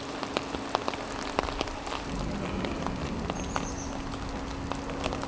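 Rain falling, with many scattered drops tapping sharply close to the microphone. A steady low hum comes in about two seconds in.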